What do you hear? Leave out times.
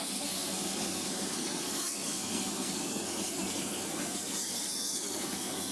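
Truck-mounted borewell drilling rig at work: its engine and air compressor running while compressed air drives water and slurry up out of the borehole, a steady, loud rushing noise.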